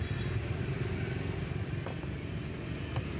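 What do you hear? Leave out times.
Road traffic passing close by: a steady low engine rumble that swells and eases.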